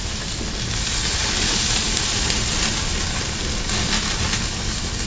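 A rack of ribs and potato wedges sizzling on a grill grate over an open wood fire: a steady hiss with faint crackles.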